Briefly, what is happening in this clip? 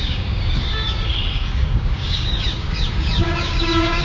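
Many birds calling together, a dense chorus of high chirps and quick falling squeaks.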